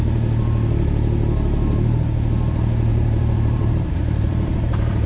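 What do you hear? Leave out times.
Diesel engine of a heavy oilfield truck running with no mufflers, heard from inside the cab as a steady low rumble.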